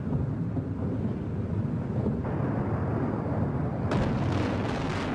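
Explosions from an aerial bombardment of a city, heard as a continuous low rumble. A louder blast swells in about two seconds in, and a sharper, brighter one hits about three and a half seconds in.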